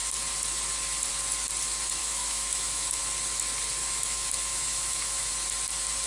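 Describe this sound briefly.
Night-time outdoor ambience picked up by a wildlife camera's microphone. A steady high hiss runs throughout.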